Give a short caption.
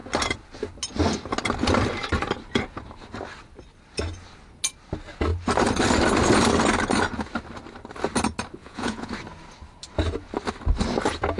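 Loose hand tools and metal spray cans clattering and clinking in a wooden crate, in irregular bursts of rattling with quiet gaps between.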